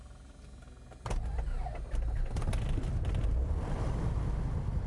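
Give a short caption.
Piper PA-28-180's Lycoming O-360 four-cylinder engine being started, heard from inside the cockpit.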